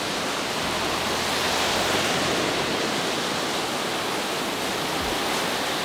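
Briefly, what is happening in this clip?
Shallow ocean surf washing up and over wet sand at the water's edge: a steady rushing wash of foam and water that swells and eases gently.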